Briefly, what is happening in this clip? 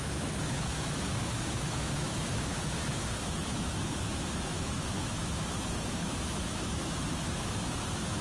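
Waterfall plunging onto rocks: a loud, steady rush of falling water.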